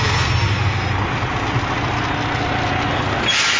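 Semi tractor's diesel engine pulling under load against the coupled trailer, then easing off about half a second in; the coupling holds, so the fifth wheel is locked on the trailer's kingpin. Near the end a short, loud hiss of air from the truck's air brakes.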